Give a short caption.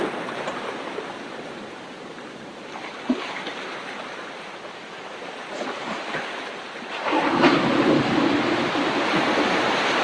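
Ocean surf breaking and washing up the beach in repeated swells.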